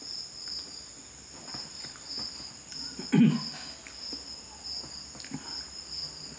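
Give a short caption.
Crickets chirring steadily in several high-pitched bands, the lowest one pulsing, with faint chewing noises of a man eating a hot dog close to the microphone.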